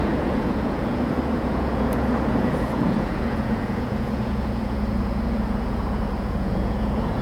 向山遊客中心, Nantou County - Bird and traffic sounds
Bird and traffic sounds
Zoom H2n MS+XY